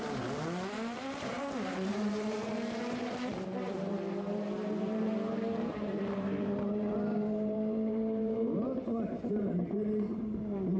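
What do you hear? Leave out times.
Drag-racing car engines accelerating hard down the strip. The pitch climbs and drops back at each gear change, over and over.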